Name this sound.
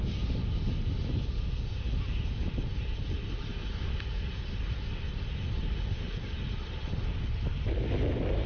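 wind noise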